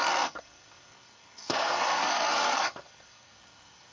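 Handheld propane torch fired in two bursts, each a steady hiss about a second long that starts with a click and cuts off sharply, heating coat-hanger wire clamped in a vise.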